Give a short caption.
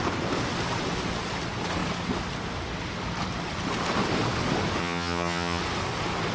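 Wind rushing over the microphone and water washing, with a steady low hum underneath.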